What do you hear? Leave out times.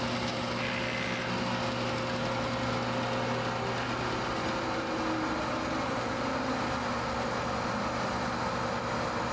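Hobart 1401 140-quart planetary mixer running with no load: a steady hum from the motor and gearbox.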